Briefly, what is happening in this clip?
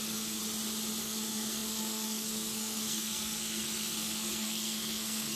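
Belt grinder running steadily, with a steady motor hum under the hiss of the abrasive belt grinding a steel hatchet head held against it in tongs.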